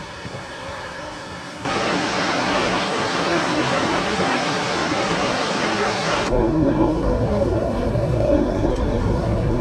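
A steady outdoor rush of air and water. About a second in it gives way abruptly to a louder, even rush of river water and a waterfall. About six seconds in that gives way to the low rumble and steady hum of a passenger boat's engines, heard from inside the cabin.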